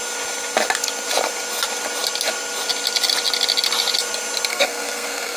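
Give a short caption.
Scattered clicks, taps and short scrapes of hands working on a plastic electrical plug with a small screwdriver and handling plastic parts, over a steady background hum.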